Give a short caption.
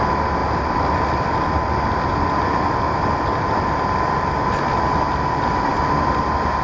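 Onboard sound of a radio-controlled P-51D Mustang model in flight: the motor and propeller whine at a nearly constant high pitch under a steady rush of wind noise.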